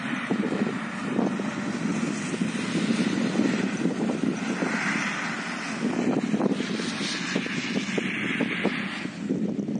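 Dacia rally car's engine running hard as the car drives along a dirt track, loudest as it passes close by near the middle.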